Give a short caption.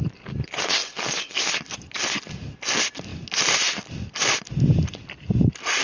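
Cold spicy bibim-myeon noodles being slurped up, a run of about eight short slurps, with a few low thumps between them.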